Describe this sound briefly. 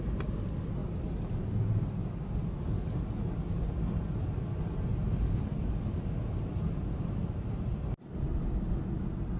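Steady low rumble of a car's road and engine noise heard from inside the cabin while driving at speed.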